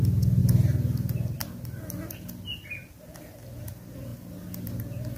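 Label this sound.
birds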